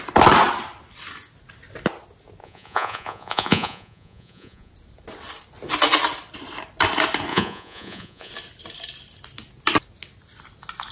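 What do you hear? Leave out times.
Small plastic containers and lids being handled and opened: scattered clicks and taps with short crackling noises.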